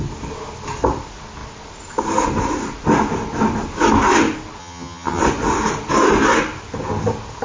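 Irregular scraping and rubbing noises, several short strokes with the loudest in the middle, from hands working with food or utensils at the kitchen counter.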